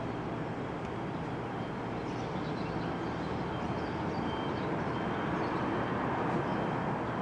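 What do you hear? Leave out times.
Steady hum of distant city traffic heard from high above the streets, an even wash of noise without distinct events.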